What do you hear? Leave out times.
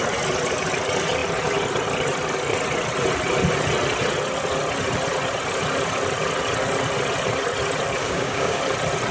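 Engine of a motorized outrigger boat (bangka) running steadily while the boat is under way, a constant drone with an even hiss over it.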